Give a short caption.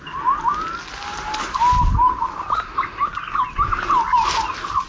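Birds calling in a quick run of short whistled notes, each slurring up or down, with brief gaps between runs. A couple of low thumps sound underneath.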